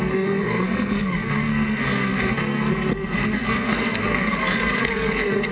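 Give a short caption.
Class 1 off-road race buggy's engine heard from on board, revving up and dropping back again and again as the car accelerates out of and brakes into corners.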